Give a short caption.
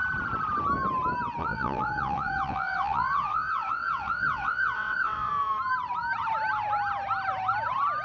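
Several police car sirens sounding at once as a line of squad cars passes.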